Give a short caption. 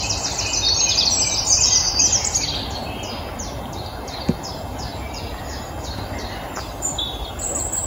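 Songbirds singing: a string of short songs and quick trills, one after another, over a steady low rumble.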